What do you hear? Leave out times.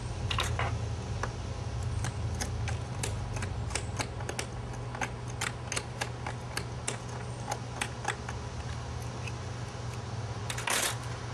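Dremel rotary tool cutting and grinding a red 3D-printed plastic part. Its high motor whine dips in pitch and recovers as it bites into the plastic.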